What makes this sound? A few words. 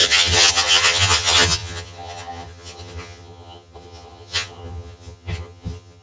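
booster pack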